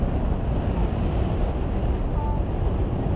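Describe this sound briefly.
Steady, loud rush of wind on the microphone and sea noise aboard a whale-watching boat at sea, with the boat's engine running underneath.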